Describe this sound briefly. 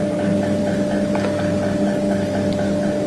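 Steady electrical-sounding hum made of several held tones.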